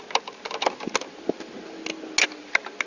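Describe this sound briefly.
Scattered clicks and clinks of hand tools on engine-bay parts: a socket ratchet on bolts and a screwdriver working a hose clamp on the plastic air intake. A few louder bursts of rustling and clatter break in.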